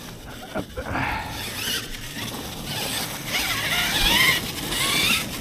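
Losi LMT Grave Digger RC monster truck running: its brushless electric motor whines, rising and falling in pitch with the throttle, over gear and drivetrain noise, loudest in the second half.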